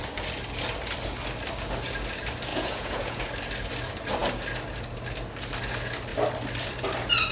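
Dry sunflower seeds pouring from a plastic bag into a blender jar, a steady stream of small irregular clicks and patters as they land.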